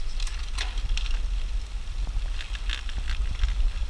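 Mountain bike riding: a steady low wind rumble on the microphone with scattered light crackles and ticks of tyres rolling over the gravel path.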